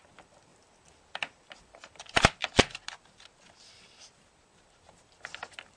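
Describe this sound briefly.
Wooden Nina Ottosson Dog Power puzzle board clattering as a hound's paws and nose push its sliding blocks and knock its wooden pegs: irregular sharp clacks and taps.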